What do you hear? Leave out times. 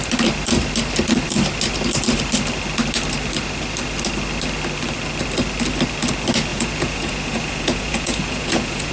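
Lock pick and tension wrench working the pins of an Avocet padlock: many small, irregular metallic clicks and taps as the tension is rocked and the pins are picked, trying for a false set.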